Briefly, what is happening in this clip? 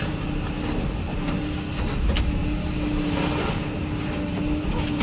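Hyundai HX220AL excavator running with a steady engine hum and rumble.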